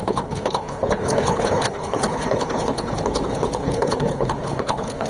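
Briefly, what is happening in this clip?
Hydraulic bottle jack being pumped by hand to lift a car, giving a steady run of rhythmic mechanical clicks and knocks over a low hum.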